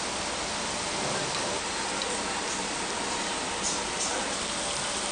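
Grilled pork and beef sizzling on a tabletop barbecue grill plate, a steady hiss.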